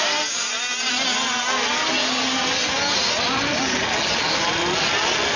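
Small two-stroke engines of several 1/5-scale gas RC trucks racing, their pitch rising and falling with the throttle as they speed up and slow down through the course.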